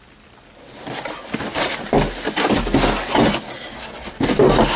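A plastic bag rustling and crinkling as it is pulled out of a cardboard box, with a few sharp knocks, starting about a second in.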